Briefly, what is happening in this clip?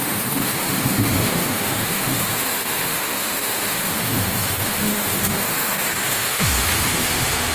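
Steady rain falling, heard as an even hiss.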